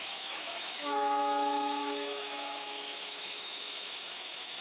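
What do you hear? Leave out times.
Railway workshop machinery noise in several abruptly cut clips.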